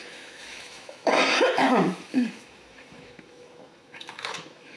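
A woman coughing: a burst of several coughs starting a little over a second in, then one more short cough.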